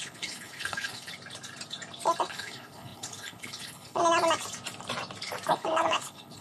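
A person's voice making four short, quiet hums or murmurs, with faint small clicks of handling between them.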